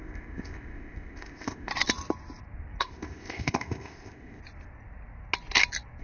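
Hollow fired-clay bricks clinking and knocking as they are pried up and shifted with a wooden stick. There are four brief clusters of sharp clinks, each with a short ring.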